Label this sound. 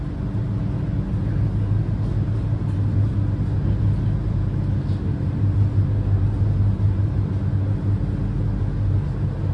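tram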